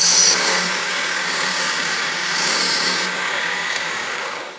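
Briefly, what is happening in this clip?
Wood lathe spinning a hardwood blank with a steady motor hum while a steel turning tool cuts it, making a scraping hiss.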